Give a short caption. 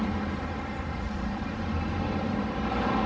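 City road traffic from a distance.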